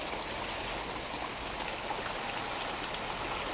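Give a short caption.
Steady rush of flowing stream water, with a few sharp clicks.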